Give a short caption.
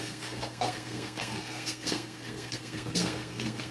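Cats crunching dry kibble from plates: irregular crisp clicks and crunches.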